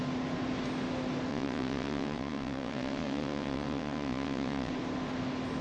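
Boat engine running steadily with a constant low hum, over a steady rushing noise.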